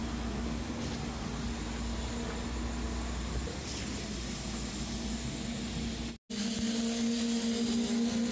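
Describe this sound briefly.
Construction machinery running steadily during a concrete pour: a constant hum over a deep rumble.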